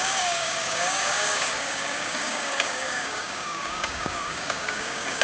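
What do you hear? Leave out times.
Chainsaw running and cutting into a log, its engine pitch wavering up and down under load.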